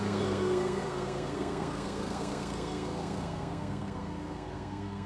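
A motor running with a steady low hum, slowly growing fainter.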